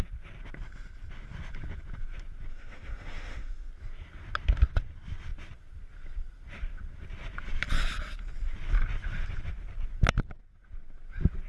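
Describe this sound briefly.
Mountain bike clattering and rattling over a rocky trail, with wind rumbling on the camera microphone.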